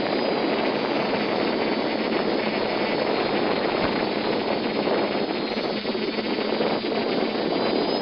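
Steady rushing noise of a quadcopter's brushless motors and propellers in flight, holding an even level throughout.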